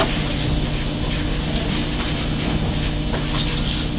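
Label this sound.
paper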